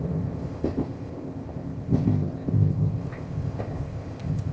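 Running noise inside a JR 103 series electric multiple unit (cab car KuHa 103-170): a steady rumble of wheels on rail, punctuated by a few sharp knocks, with a low hum that grows stronger in the second half.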